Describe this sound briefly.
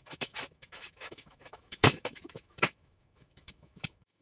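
Irregular clinks, knocks and scrapes of metal hand tools and parts being handled on a steel workbench, with a few louder clanks.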